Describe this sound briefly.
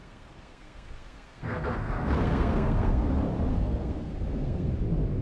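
Thunderstorm: steady rain hiss.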